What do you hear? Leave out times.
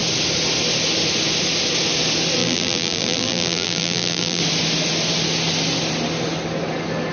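Steady loud hiss of compressed air venting from a regional train standing at the platform.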